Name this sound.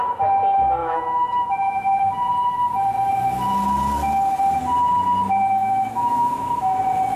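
ambulance siren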